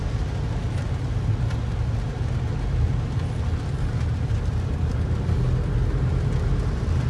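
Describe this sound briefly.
Steady low rumble of a car heard from inside its cabin while it creeps along in slow traffic.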